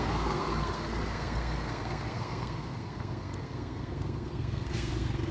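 Road traffic: a steady low rumble of passing vehicles, with one louder pass at the start that fades over the first second or two.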